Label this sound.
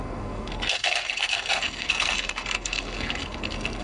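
ice pouring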